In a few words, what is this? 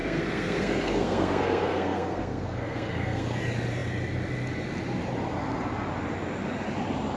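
vehicle engine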